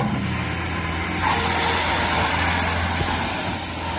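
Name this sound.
skid steer loader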